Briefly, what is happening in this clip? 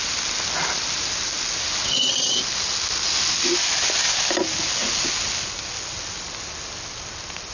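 Food sizzling in a frying pan, a steady hiss.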